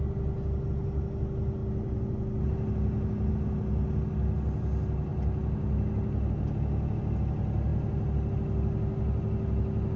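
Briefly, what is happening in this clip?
A Mercedes-Benz Actros truck's diesel engine running steadily under way with a constant road rumble, heard from inside the cab. Its engine note drifts gently up and down a few times as the revs change.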